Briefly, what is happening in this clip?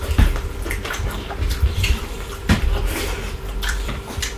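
Close-miked eating with the hands: wet chewing and lip smacks, many small irregular clicks, with a few low knocks, from two people eating fried pork ribs and salad.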